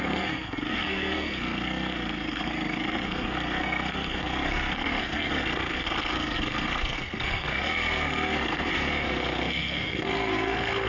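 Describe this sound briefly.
Dirt bike engine running under riding load on a rough trail, its note rising and falling as the throttle is worked.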